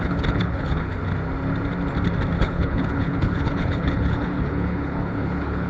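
Jet boat under way at speed: a steady engine drone with the rush of water and air over the open boat, even in level throughout.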